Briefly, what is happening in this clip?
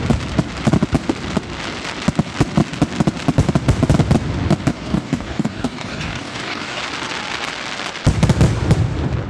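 Aerial fireworks display in a dense barrage, shells bursting in rapid, near-continuous bangs.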